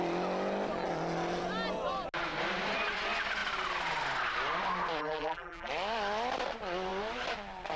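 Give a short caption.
Lancia Delta Group A rally cars' turbocharged four-cylinder engines at full throttle. First one car accelerates with the engine note climbing steadily.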